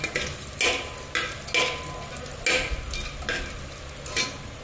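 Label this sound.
frying spices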